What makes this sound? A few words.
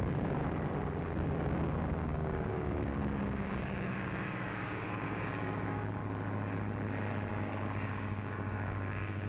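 aircraft engine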